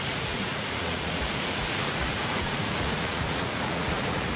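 Breaking ocean surf, heard as a steady, even wash of noise, with a low rumble of wind on the microphone.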